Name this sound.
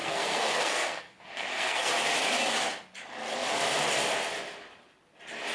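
toy car motor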